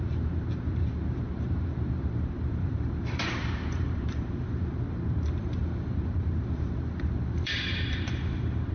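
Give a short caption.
Adjustable wrench and brass fittings clinking as the sensor line is fitted and tightened on a backflow preventer: scattered light metal clicks.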